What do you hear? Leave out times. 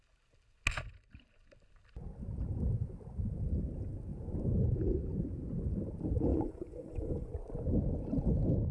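Underwater speargun shot.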